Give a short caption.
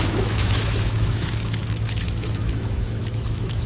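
Water running and trickling steadily, with a few faint clicks.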